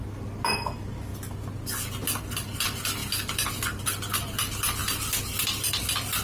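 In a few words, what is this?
spoon stirring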